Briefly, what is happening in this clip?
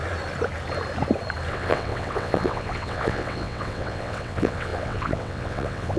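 Water sloshing and splashing in small, irregular plips and slaps around a riverboard moving slowly down a calm river, heard from just above the surface.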